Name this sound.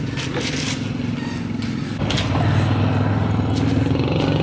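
engine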